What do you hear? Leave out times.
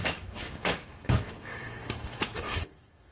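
Basketball bouncing on a concrete floor: a few sharp bounces.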